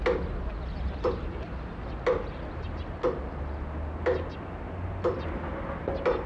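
Church tower clock movement ticking: one sharp tick about every second, each with a short ring, with a couple of extra uneven clicks near the end.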